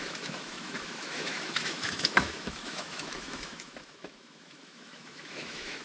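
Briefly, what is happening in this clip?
Wet mud and muddy water being dug out and scooped by hand from around the rear of a motorcycle bogged in a mud hole, with irregular squelches, splashes and scrapes.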